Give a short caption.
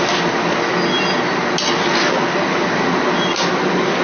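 Metal spatula stirring vegetables in a stainless steel karahi, clinking sharply against the pan a few times.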